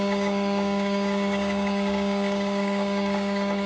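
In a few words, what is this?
CNC router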